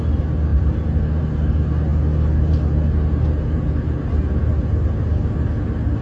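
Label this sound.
mechanical drone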